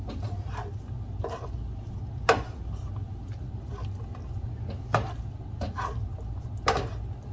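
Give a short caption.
Spaghetti being tossed in a frying pan with metal tongs and a silicone spatula: scattered clicks and knocks of the utensils against the pan and each other.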